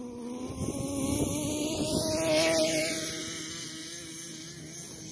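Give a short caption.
Two-stroke nitro glow engine of a Kyosho USA-1 RC monster truck buzzing at high revs as the truck passes close by. The pitch climbs.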